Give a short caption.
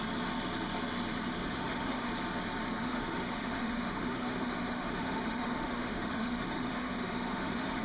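Wood lathe running steadily while a bowl gouge cuts inside a green pear-wood bowl, shaving off curls of wood.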